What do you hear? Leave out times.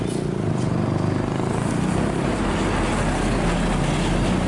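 Intercity coach bus driving by on a road: a steady rush of engine and road noise with a low drone underneath.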